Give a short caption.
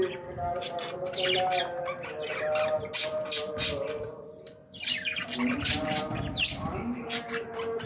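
A flock of budgerigars chattering.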